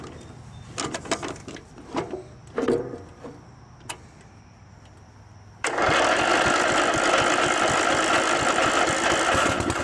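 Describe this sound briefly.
Scattered clicks and knocks of controls being handled.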